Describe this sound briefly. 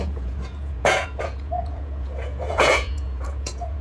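Close-miked eating sounds: lip smacks and small mouth clicks.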